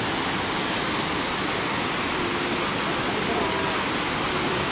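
Steady, even hiss of a waterfall's falling water.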